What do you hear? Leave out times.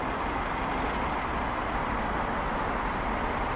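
Steady noise of radio interference picked up by a Tascam DR-05X handheld recorder, with faint high steady tones over it, in a spot of strong interference.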